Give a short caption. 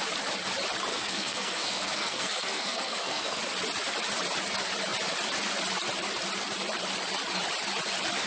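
Water gushing steadily out of a sculpted rock fountain spout and splashing down in a continuous, even rush.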